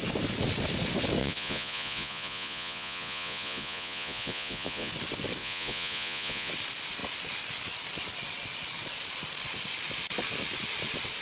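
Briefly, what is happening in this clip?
Angle grinder fitted with a sanding disc running steadily as it sands a wooden marquetry panel, giving a continuous high hiss.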